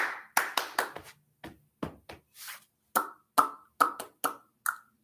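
A woman's hand claps in quick succession, then a slower string of tongue clicks and mouth pops, about two a second, played as a rhythm in a children's clapping game.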